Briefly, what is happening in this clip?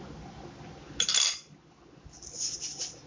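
Metal fork tapping and clinking against a ceramic plate while pressing a grilled eggplant flat.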